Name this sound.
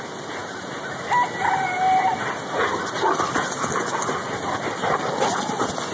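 dog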